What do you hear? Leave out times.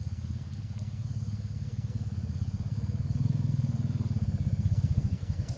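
Low engine rumble of a motor vehicle such as a motorcycle.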